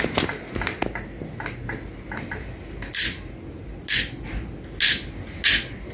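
Plastic multi-pattern hose spray nozzle clicking as its pattern dial is turned from setting to setting: five sharp clicks, roughly one a second, in the second half, after a few faint handling ticks.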